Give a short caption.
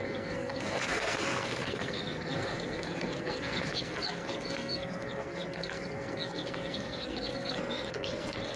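Many chicken chicks peeping continuously, with short high chirps overlapping one another all through.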